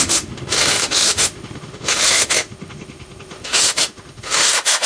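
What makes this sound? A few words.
scraping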